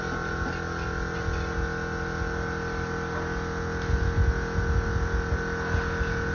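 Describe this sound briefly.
A steady hum made of several held tones.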